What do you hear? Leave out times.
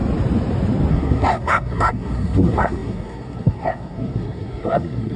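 Dog barking in play.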